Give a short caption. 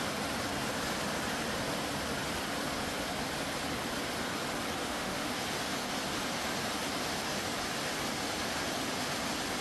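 Heavy rain pouring down steadily in a tropical storm downpour, one even, unbroken rushing noise.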